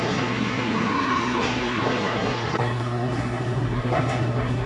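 Steady low hum of indoor ventilation, with a few faint clicks. The hum shifts abruptly about three seconds in.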